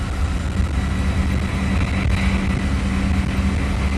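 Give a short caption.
Bus engine and road noise heard from inside the cab while cruising on the highway: a steady low rumble.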